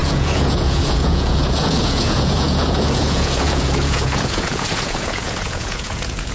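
Large fire burning, with dense crackling over a low rumble; the rumble drops away about four and a half seconds in while the crackling goes on.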